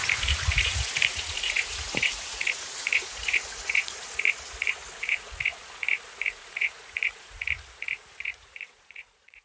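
Outdoor ambience of trickling water with a high chirp repeating about two or three times a second, all fading out near the end.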